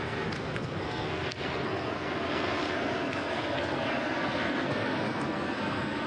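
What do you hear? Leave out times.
A propeller airplane drones overhead, its engine tone sliding slowly down in pitch. It is punctuated by a few sharp slaps of a volleyball being struck.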